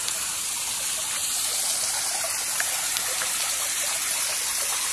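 Steady trickle of running water flowing into a fish pond, with a short sharp knock about four and a half seconds in.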